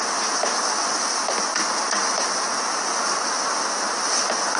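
Steady high-pitched hiss of outdoor background ambience, with a handful of short sharp clicks at irregular intervals.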